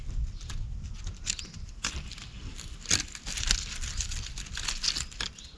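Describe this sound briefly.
Irregular sharp crackles and snaps as young phak wan pa (Melientha suavis) shoots are broken off by hand, with dry leaves and stems rustling.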